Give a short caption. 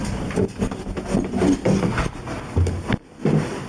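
Irregular thumps and knocks, about half a dozen, from footsteps and handling of a handheld camera on the move.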